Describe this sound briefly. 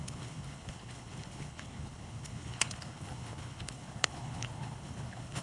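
Wood logs burning in a fireplace: a steady low noise of the flames, with about five sharp crackles and pops from the burning wood.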